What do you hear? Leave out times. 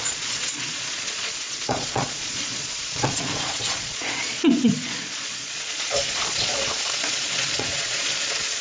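Steady sizzling from the hot Severin KG 2397 teppanyaki grill plate, with knocks of a chef's knife on a wooden cutting board as a cooked steak is sliced.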